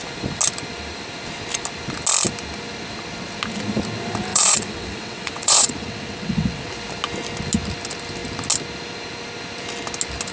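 A metal fork clinking and scraping against a glass mixing bowl and a metal sheet pan while chocolate-coated balls are lifted out and set down: irregular sharp clinks, three of them louder and a little longer.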